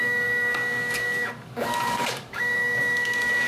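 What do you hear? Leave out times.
Brother MFC-J1010DW's automatic document feeder scanning three pages one after another.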